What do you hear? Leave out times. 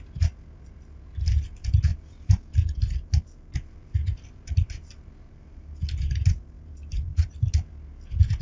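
Computer keyboard typing, sped up: quick clusters of key clicks, each with a soft thud, broken by short pauses.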